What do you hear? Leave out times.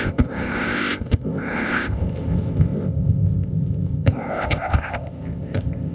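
Tuned Nissan R35 GT-R's twin-turbo V6 revving hard in a run of quick rising surges, with sharp exhaust pops and bangs.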